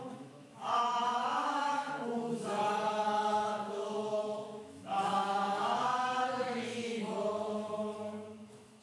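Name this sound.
chant, hammer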